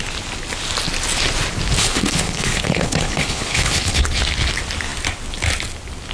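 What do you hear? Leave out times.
An elastic bandage being handled and wrapped close to the microphone: fabric rustling, crinkling and rasping, with scattered sharp clicks and soft whispers.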